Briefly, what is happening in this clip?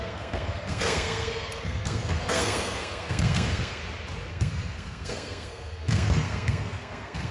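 Basketballs bouncing on an indoor court in a large sports hall, with many irregular thuds.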